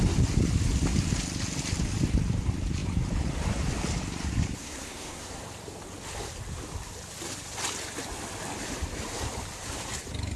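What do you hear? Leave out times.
Wind buffeting the microphone at sea, a low rumbling noise over a faint steady low hum.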